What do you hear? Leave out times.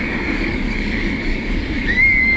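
Air rushing past a glider in flight as a steady noise.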